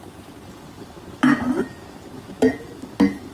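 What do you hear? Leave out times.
Metal kettle clinking and knocking against a ceramic mug.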